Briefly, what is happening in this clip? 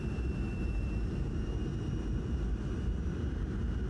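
Jet airliner's engines spooling up to takeoff thrust, heard from inside the cabin.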